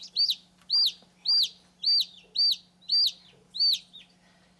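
Domestic chick peeping loudly, about two high peeps a second, each rising and falling in pitch, stopping about four seconds in.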